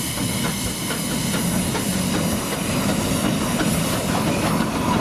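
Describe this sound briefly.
Steam ploughing engine running steadily, a continuous mechanical clatter with hissing steam.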